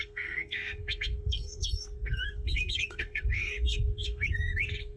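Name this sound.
thrasher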